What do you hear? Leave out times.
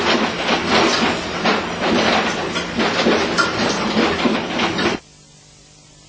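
Vehicle running noise: a steady rumble with dense clatter and a low hum.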